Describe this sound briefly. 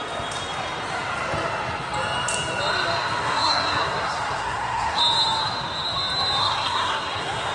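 Volleyball gym ambience between rallies: a steady hubbub of players' and spectators' voices, with a ball being bounced on the hardwood court and a few short high squeaks.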